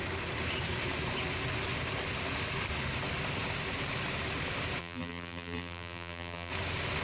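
Steady rushing hiss of a pond's spray fountain, with a faint click about two and a half seconds in.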